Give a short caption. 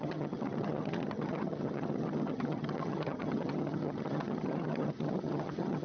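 Steady wind rush buffeting the microphone aboard a moving wakeboard tow boat, mixed with the boat's engine and the churn of its wake.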